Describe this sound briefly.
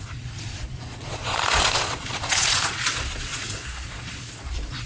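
OASIS Midnight floral foam being snapped, crushed and crumbled by hand.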